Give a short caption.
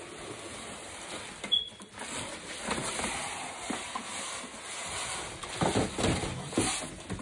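Cardboard box and plastic wrapping rustling and scraping as a baby car seat is hauled out of its shipping box.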